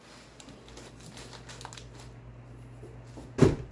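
Vinyl LP jackets and sleeves being handled and swapped: soft rustling and light clicks, then a single sharp thump about three and a half seconds in, over a steady low hum.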